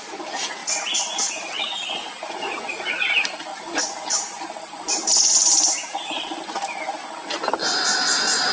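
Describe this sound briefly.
Small forest birds chirping and calling, with several short bursts of splashing from bulbuls and a grey-headed canary-flycatcher bathing in a shallow stream.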